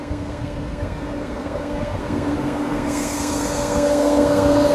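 Southern Class 171 Turbostar diesel multiple unit approaching and running along the platform: a steady engine drone that grows louder, joined about three seconds in by rising wheel-on-rail noise as the train draws level.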